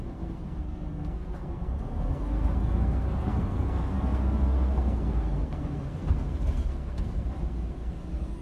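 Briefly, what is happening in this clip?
Scania DC9 diesel engine of a Scania N94UD double-decker bus heard from the upper deck.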